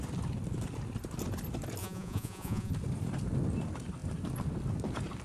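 Hoofbeats of several horses moving over the sand footing of an arena: an irregular run of dull thuds.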